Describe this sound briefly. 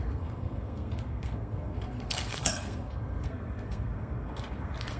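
Cat wrestling with a plastic lattice ball toy: irregular sharp plastic clicks and taps.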